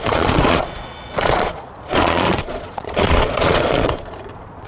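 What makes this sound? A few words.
leaves rustling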